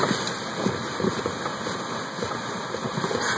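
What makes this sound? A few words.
exhale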